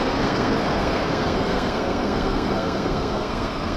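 London Underground 1992 Tube Stock train running through the tunnel, heard from inside the car as a steady rumble and hiss of wheels and running gear. A faint whine from the chopper-controlled traction equipment falls slowly in pitch.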